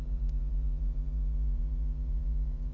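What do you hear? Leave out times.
Steady electrical mains hum, a low buzz with a row of overtones, running underneath throughout.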